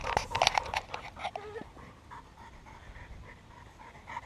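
Dog panting in a quick, even rhythm, with a few sharp knocks and rustles in the first second or so.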